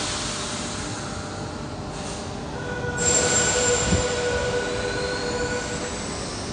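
Sydney Trains Tangara electric double-deck train moving out along an underground platform: a steady rumble that echoes in the station. About two and a half seconds in, high steady squealing tones join it and fade over the next few seconds, and a brief low thump comes partway through.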